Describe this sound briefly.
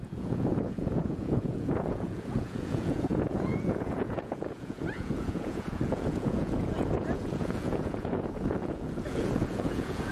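Wind buffeting the camera microphone over small waves washing onto a sandy shore.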